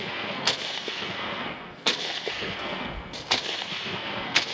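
SKS semi-automatic rifle (7.62×39 mm) fired five times at a steady pace, a shot every second or so, over a steady hiss.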